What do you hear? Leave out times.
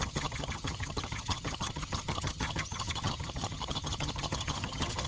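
Small electric motor of a homemade miniature mixer running steadily and turning its drum, with a fast, even rattling clatter from the drive and drum.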